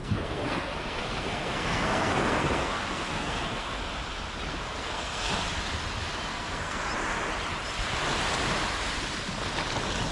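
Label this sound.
ocean waves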